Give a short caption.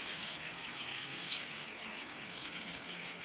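Leaking hose hissing.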